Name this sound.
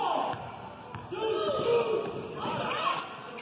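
buzzer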